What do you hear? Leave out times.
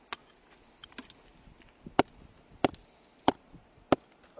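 Gritty scraping and crackling of soil and stones being dug out and shifted by gloved hands, with a steadier hiss of a water jet spraying the crystal-lined rock.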